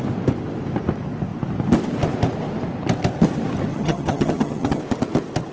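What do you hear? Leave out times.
Aerial fireworks display.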